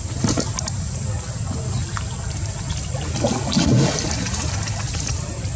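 Water sloshing and lapping as a monkey swims with a baby on its back, with small splashes and a louder thump about four seconds in.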